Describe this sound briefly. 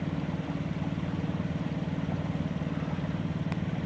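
An engine idling steadily nearby, a low, even pulse with no change in speed.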